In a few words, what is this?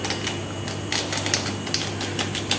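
hands kneading meat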